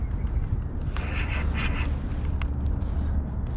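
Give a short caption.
Fishing reel ratcheting in three short bursts while a hooked striped bass is being fought, over a steady low rumble of wind and water.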